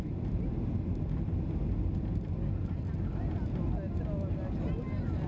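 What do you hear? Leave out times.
Boeing 737 cabin noise on final approach, heard from a window seat: a steady, loud low rumble of the jet engines and airflow over the fuselage.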